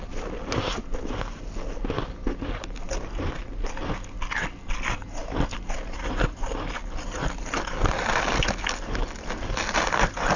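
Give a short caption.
Close-miked biting and chewing of soft, snow-like ice: a continuous run of crisp crunches.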